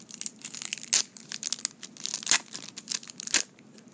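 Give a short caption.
Wrapper of a 1990 Score football card pack crinkling and tearing as it is pulled open by hand.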